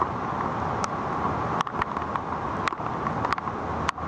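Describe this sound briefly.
Floodwater rushing across a paved road, a steady rushing noise with frequent short, sharp ticks scattered through it.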